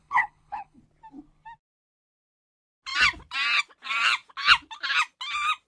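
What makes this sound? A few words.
monkey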